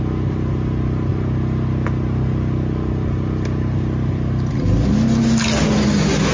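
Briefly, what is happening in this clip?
A motor runs steadily with a low, even hum.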